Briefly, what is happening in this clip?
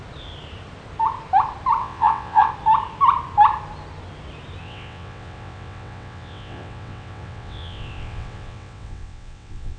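Hen turkey yelps and clucks made on a hunter's turkey call.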